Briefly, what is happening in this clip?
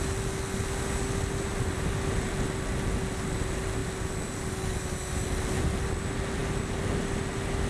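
A model airplane's motor and propeller running in flight, recorded on board as a steady drone over heavy rushing wind noise.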